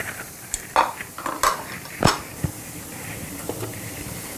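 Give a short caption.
Diced red onions sizzling as they hit hot oil in a stainless steel frying pan, with a scatter of sharp spoon knocks and scrapes against the pan as they are tipped in and stirred with a wooden spoon.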